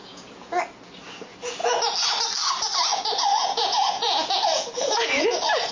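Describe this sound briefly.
Toddler laughing hard.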